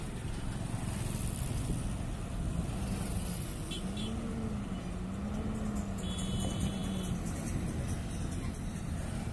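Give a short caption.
Diesel engines of loaded lorries running as they crawl past on a rough road, with a motor scooter among them.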